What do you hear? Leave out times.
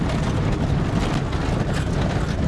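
Corsa 1.5 diesel driving on a gravel dirt road, heard from inside the cabin: the engine drones under loud tyre rumble, with many small knocks from stones.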